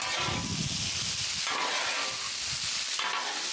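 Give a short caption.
Soaked hard bread for fish and brewis sizzling on a hot Blackstone flat-top griddle, while a metal scraper chops and scrapes it against the steel cooktop in several irregular knocks.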